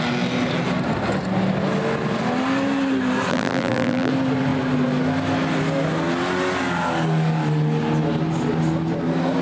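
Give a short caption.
Several banger racing cars' engines being driven hard around a track, overlapping engine notes revving up and down as the cars accelerate, lift and pass.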